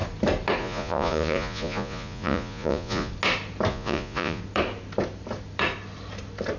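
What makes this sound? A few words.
wooden spoon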